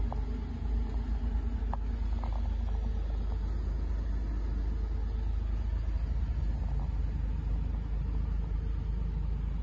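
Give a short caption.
Forklift engine idling steadily, a low rumble heard from inside the cab.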